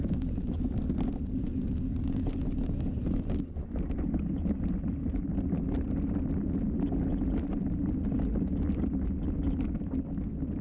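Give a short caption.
Steady wind buffeting on a ride-mounted camera microphone, mixed with the rumble of a mountain bike descending a trail at speed.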